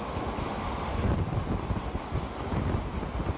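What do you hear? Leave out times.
Passenger train running through a tunnel, heard from inside a coach: a loud, continuous rumble of wheels on rail with wind buffeting the microphone.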